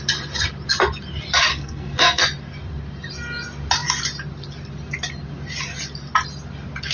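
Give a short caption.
Kitchen utensils clinking and scraping against a dish as chicken is mixed with salt and ginger-garlic paste. Scattered light clinks run throughout.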